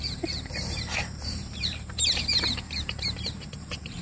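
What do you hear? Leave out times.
Chickens clucking and birds chirping in short scattered calls, fairly quiet, over a low steady hum.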